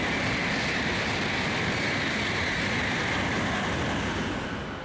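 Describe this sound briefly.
An N700 series Shinkansen passing through the station at speed without stopping.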